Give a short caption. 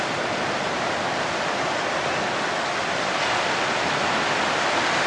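Steady rush of ocean surf breaking and washing in, an even noise that rises and falls only slightly.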